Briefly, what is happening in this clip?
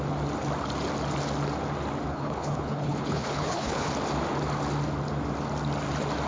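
Seaside water ambience with a steady low hum underneath: choppy sea water washing and lapping, with some wind on the microphone.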